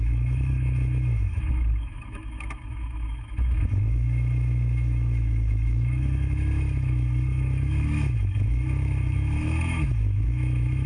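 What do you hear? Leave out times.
TGB Blade 425 quad's engine running under way, its pitch rising and falling with the throttle.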